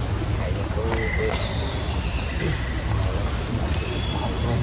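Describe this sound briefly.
Steady, faint insect chorus: a continuous high-pitched shrilling at two pitches.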